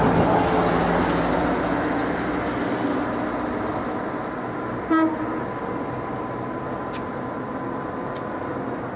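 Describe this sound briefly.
Street traffic: a vehicle drives past close by.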